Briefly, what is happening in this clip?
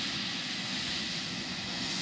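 New Holland CR7.90 combine harvester cutting wheat: the steady, loud drone of its engine and threshing machinery running under load.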